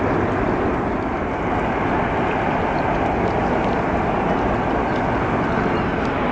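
Distant jet-engine noise of an Airbus A380's four Rolls-Royce Trent 900 turbofans on the runway, a steady rush that grows louder near the end.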